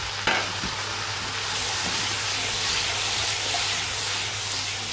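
Browned chicken pieces dropped back into a hot frying pan of sautéed onion and peppers, with one sharp knock about half a second in, followed by steady sizzling that grows louder as the mix is tossed.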